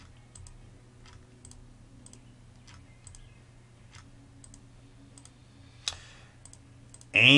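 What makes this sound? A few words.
computer mouse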